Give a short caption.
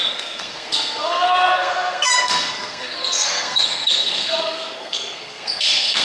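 Volleyball rally in an echoing gym.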